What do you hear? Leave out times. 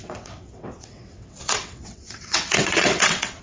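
Hands rubbing and pressing masking tape down along the edges of rough watercolour paper.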